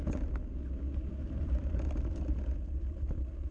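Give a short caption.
Mountain bike descending a rocky dirt singletrack: a steady low rumble of wind on the microphone and the knobby tyres rolling over dirt, with a few sharp knocks as the bike rattles over rocks.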